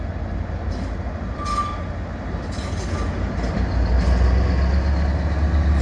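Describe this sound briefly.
Railway locomotive running close by.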